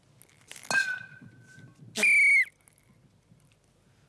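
A sharp knock with a brief ringing tone about a second in, then one short, loud blast on a whistle, marking the moment the timed fake grenade would have exploded.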